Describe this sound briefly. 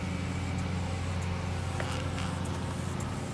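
A steady low mechanical hum, an engine or motor running at a constant speed, with faint scattered high ticks over it.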